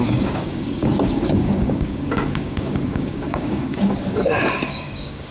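Irregular hollow knocks of boots on the wooden planks of a lakeside dock as a person walks and sits down, with a few short high bird-like chirps near the end.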